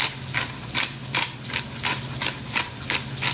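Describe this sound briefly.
Pepper mill being twisted to grind fresh black pepper.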